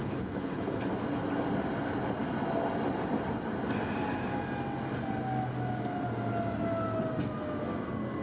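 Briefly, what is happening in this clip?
Tatra T5C5 tram heard from inside while running: a steady rumble of wheels on rail, with the traction motors' whine rising slowly as the tram gathers speed.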